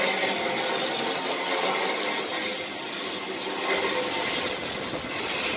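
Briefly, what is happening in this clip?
Workshop tool noise from machinery being serviced: steady clattering and scraping.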